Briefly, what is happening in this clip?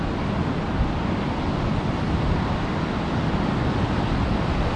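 Wind buffeting the microphone in a steady rumble, over the wash of surf breaking on the beach.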